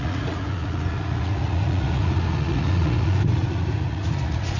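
Steady low electric hum with a faint fan-like hiss from a kitchen appliance fan, with one short low knock about three and a half seconds in.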